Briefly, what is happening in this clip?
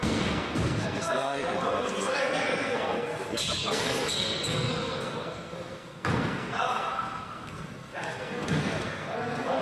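A basketball bouncing on a hardwood gym floor during play, a series of short knocks, with players calling out on court. It all rings in a reverberant sports hall.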